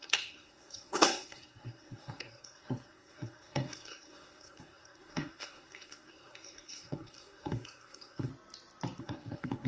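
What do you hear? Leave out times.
Close-up wet eating sounds of egusi soup and pounded yam fufu eaten by hand: chewing, lip smacks and finger licking, with squelches from fingers working the fufu in the soup.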